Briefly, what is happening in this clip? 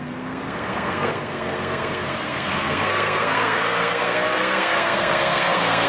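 Drag-race cars' engines revving and accelerating hard down the strip in a few short cuts, the pitch climbing as they launch and dropping away as they pass. Crowd voices and shouting run underneath.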